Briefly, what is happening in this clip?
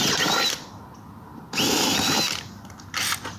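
Cordless drill boring into black aluminium door profile in repeated bursts: a few short runs.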